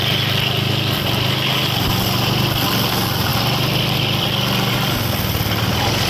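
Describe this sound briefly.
Cub Cadet walk-behind mower's small petrol engine running steadily under load as it cuts through tall dry grass, the engine hum mixed with the noise of grass being cut.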